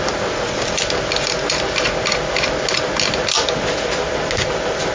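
Scattered small clicks and ticks of metal parts handled by hand as the threaded cap of a Raven Primal paintball marker's high-pressure regulator is unscrewed and taken off, the sharpest click about three and a half seconds in, over a faint steady hum.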